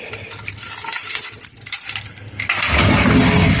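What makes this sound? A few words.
keys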